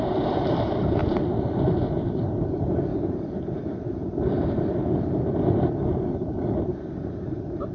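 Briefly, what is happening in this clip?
Wind rushing and buffeting on the camera microphone over choppy sea water.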